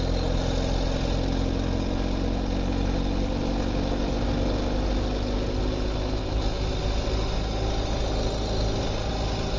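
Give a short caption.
Ural Gear Up sidecar motorcycle's air-cooled boxer twin running steadily at road speed.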